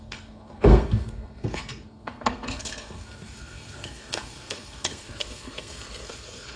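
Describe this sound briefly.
A whisk beating a thick cream-and-flour mixture in a slow cooker's crock.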